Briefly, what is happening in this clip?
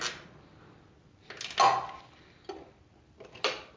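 Socket ratchet clicking in two long runs of rapid, even clicks.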